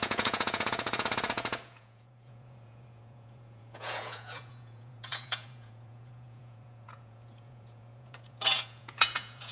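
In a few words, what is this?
hydraulic pump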